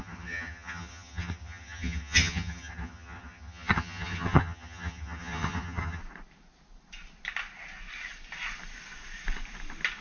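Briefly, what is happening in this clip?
Handling noises: scattered sharp knocks and scuffs of metal snake tongs on a wooden floor, with rustling movement around them, as a black mamba is worked with the tongs.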